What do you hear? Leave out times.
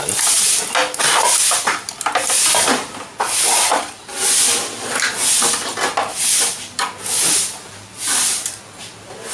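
Handling noise: a CRT television's main circuit board and its wiring being lifted and shifted by hand.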